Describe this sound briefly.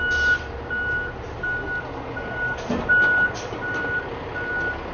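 A fire truck's reverse alarm beeping steadily over its diesel engine running.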